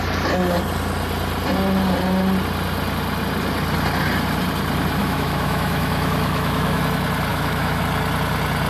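Farm tractor's diesel engine running steadily under load as it drives a rear-mounted rotary tiller through the soil.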